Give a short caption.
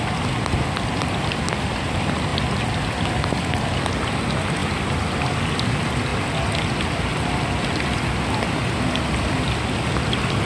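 Light rain falling on the water of a flooded rice paddy: a faint, even hiss with scattered drop ticks, a few of them a little louder.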